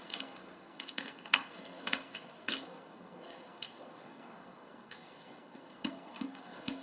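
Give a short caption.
Small, sharp clicks and taps at irregular intervals, from gloved hands handling parts inside an opened Lenovo ThinkPad R61i laptop: plastic and metal pieces knocking and snapping.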